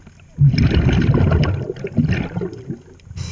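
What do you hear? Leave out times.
A scuba diver breathing underwater through a regulator.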